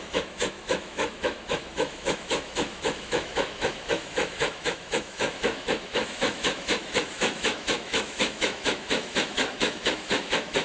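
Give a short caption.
USA S160 2-8-0 steam locomotive working a train.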